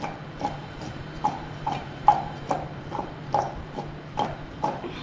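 Batter-coated potato pieces knocking against a stainless-steel bowl as it is shaken and tossed: rhythmic knocks with a short metallic ring, about two or three a second, the loudest a little over two seconds in. A steady low hum runs underneath.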